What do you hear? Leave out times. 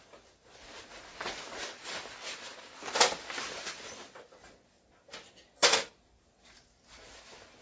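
Scattered clicks and knocks of clips being pushed onto the metal lip of a van's rear door opening as a fabric bug screen is fitted, with light handling between them.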